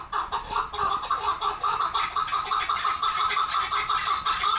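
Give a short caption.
Chukar partridge (keklik) calling.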